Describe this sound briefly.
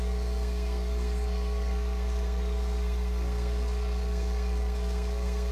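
Steady electrical mains hum: a low drone with a stack of buzzing overtones and a light hiss of static, unchanging throughout.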